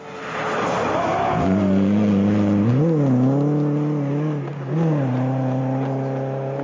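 Rally car on a snow stage: a loud rushing noise about half a second in, then the engine running at high revs, its pitch jumping up and falling back twice before holding steady.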